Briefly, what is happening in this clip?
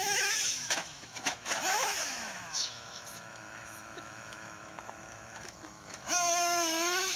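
Traxxas Revo 3.3 RC truck's small two-stroke nitro engine revving up and down in repeated bursts of throttle as the truck is driven, with quieter lulls where it drops back between the loud revs.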